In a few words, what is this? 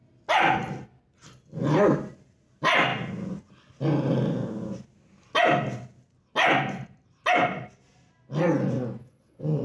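dog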